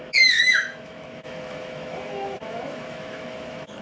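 A brief high-pitched squeal that falls in pitch, about a third of a second in, followed by a steady low electrical hum.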